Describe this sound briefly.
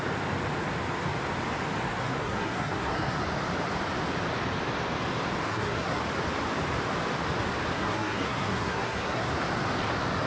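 Steady rush of a clear mountain river running over rocks and riffles.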